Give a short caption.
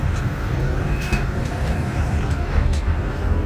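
Car engine idling with a steady low rumble, with a few light clicks over it.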